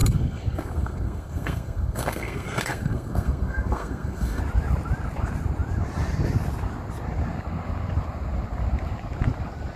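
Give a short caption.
Wind buffeting the microphone outdoors, a steady low rumble.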